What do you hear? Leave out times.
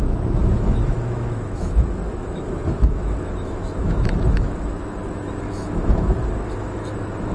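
Car road and engine noise heard from inside the cabin: a steady low rumble of tyres and engine.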